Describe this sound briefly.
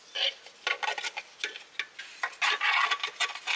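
Small metal parts and hand tools clinking and scraping as they are handled, in irregular clusters of sharp clicks with short pauses between.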